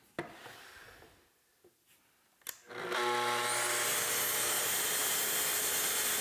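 A plunge-cut track saw starts a little before halfway through, its motor spinning up with a rising whine. It then runs loud and steady as it is pushed along its guide rail, ripping a sheet of plywood to rough size. Before it starts there are only a couple of faint clicks.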